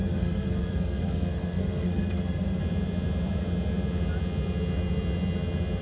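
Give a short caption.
Cabin noise inside an Embraer 195 airliner: its General Electric CF34 turbofan engines running steadily, a deep rumble with a set of steady whining tones above it.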